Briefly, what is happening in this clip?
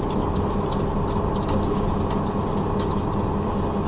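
Truck's diesel engine running low and steady, heard inside the cab as the truck rolls slowly over rough dirt.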